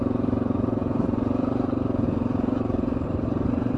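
Honda XR650L's single-cylinder four-stroke engine running at a steady speed while riding, with a fast, even pulse to its note.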